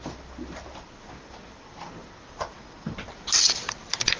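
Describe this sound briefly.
Rustling and handling noise from a camera moved against a fabric robe close to the microphone.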